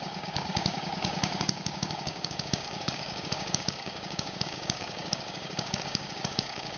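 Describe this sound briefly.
Eachine ET6 single-cylinder hit-and-miss model engine running on its flying ball governor: a rapid mechanical clatter broken by sharp firing pops at uneven intervals. The uneven firing comes from the governor holding the exhaust valve open to skip firing strokes and keep speed within a narrow range.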